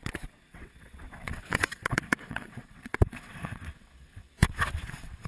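Handling noise of a GoPro camera being held and fiddled with up close: irregular knocks, taps and rubbing on the housing, with two sharp louder knocks, one about halfway and one near the end.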